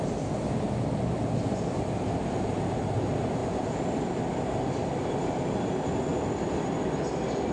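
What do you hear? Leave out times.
Passenger train coaches rolling past at a station platform, the rumble echoing in the underground hall.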